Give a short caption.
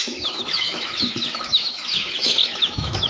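A group of young chicks peeping continuously, many short high falling peeps overlapping each other, with a couple of dull knocks from a cardboard box being handled.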